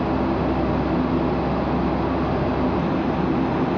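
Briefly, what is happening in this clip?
Steady cabin noise of a Boeing twin-jet airliner in cruise: engine and airflow noise heard from inside the cabin, with a low hum underneath.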